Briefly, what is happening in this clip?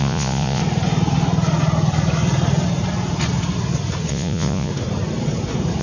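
Passing road traffic.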